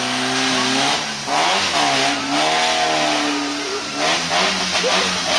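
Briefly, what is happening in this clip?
Off-road trial buggy's engine revving up and down as it crawls over rock slabs, its pitch rising and falling several times.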